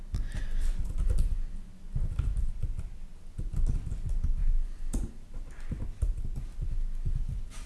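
Typing on a computer keyboard: an irregular run of key clicks with short pauses, as a line of code is entered.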